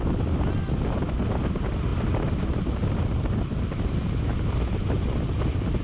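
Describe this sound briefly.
Wind buffeting the microphone, a steady low rumble throughout.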